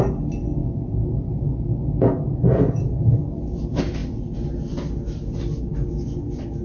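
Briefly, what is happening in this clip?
Hard plastic bottle parts handled and set down on a stone countertop.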